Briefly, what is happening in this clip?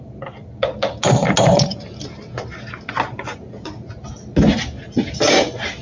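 Scattered clinks and knocks of kitchen handling: a metal measuring spoon against a stainless steel mixing bowl and a spice jar handled on a stainless steel worktable.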